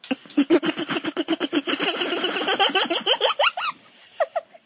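Someone laughing hard and uncontrollably in a rapid run of short 'ha' pulses, several a second. Near the end the laughter breaks into a few high, rising squeals.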